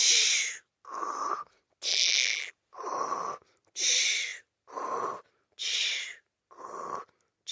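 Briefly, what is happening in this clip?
A person acting out loud, exaggerated snoring.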